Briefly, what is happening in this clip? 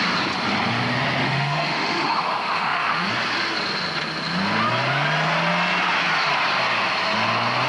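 Folkrace car engine on a dirt track, revving up and dropping back again and again as it changes gear and slides through the corners.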